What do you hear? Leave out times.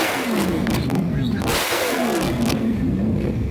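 Yamaha YZF-R1's crossplane inline-four revved again and again.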